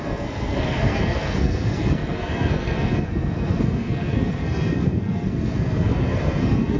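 ICE 1 passenger cars rolling past close by, steel wheels rumbling on the track. The set is being towed unpowered by a diesel locomotive after overhead-line damage.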